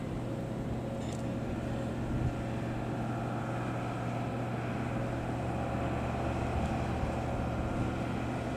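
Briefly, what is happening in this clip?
Distant jet airliner, an Airbus A320-family jet, running its engines at taxi power as a steady low rumble and hiss.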